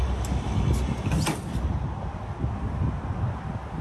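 Stainless steel pontoon boarding ladder being folded up by hand, its metal tubes giving a couple of sharp clanks, the loudest about one and a half seconds in, over a steady low rumble.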